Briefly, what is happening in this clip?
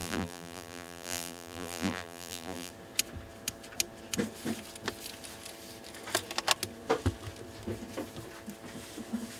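Handling noise from gloved hands turning a Sony E 18-135mm zoom lens and mirrorless camera body: irregular light clicks and knocks of plastic and metal, with several sharper, louder clicks among them.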